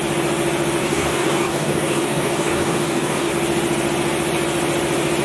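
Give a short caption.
A 5-gallon bottle rinsing-filling-capping machine running with a steady motor hum.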